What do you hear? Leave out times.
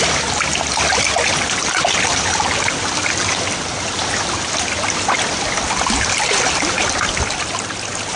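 Tidal river water trickling and lapping among the stones of a gravel bank, a steady wash scattered with small, irregular splashes and drips.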